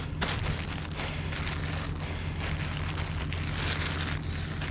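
Tractor engine idling steadily behind a round baler, a constant low hum, under a rough crackling noise.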